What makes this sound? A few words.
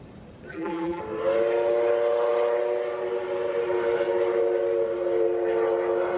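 steam whistle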